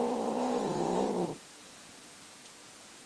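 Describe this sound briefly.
Black cat yowling in long, drawn-out, wavering calls.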